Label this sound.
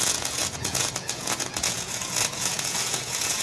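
welding arc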